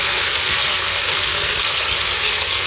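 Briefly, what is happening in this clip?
Raw beef chunks sizzling and frying in very hot oil in a cast-iron kazan: a steady, loud hiss.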